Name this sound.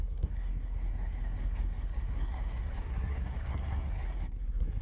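car engine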